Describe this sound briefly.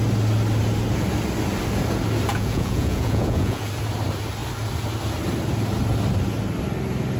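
Mikelson 43 motor yacht running under way: a steady low drone from its engines, mixed with wind and water rushing past the hull.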